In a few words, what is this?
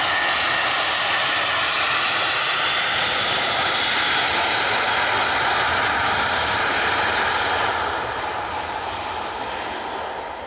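jet engine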